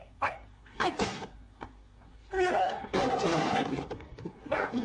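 Fistfight sound: men grunting and crying out amid sharp punch impacts, with a longer noisy crash about three seconds in.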